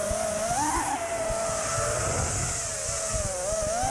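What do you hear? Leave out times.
FPV racing quadcopter's brushless motors and propellers whining, heard from the quad's own onboard camera; the pitch rises and falls with the throttle.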